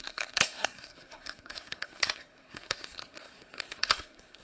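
Clear plastic film being peeled and crinkled off a small cardboard SSD retail box, with irregular sharp crackles and taps as the box is handled.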